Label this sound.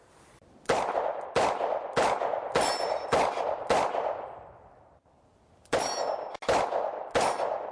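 revolver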